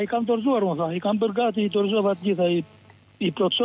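A telephone caller's voice heard over the phone line, talking almost without pause, with one short break near the end.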